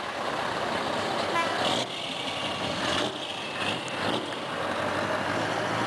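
Scania truck tractor unit driving slowly past, its engine running steadily, with a brief horn toot about a second in.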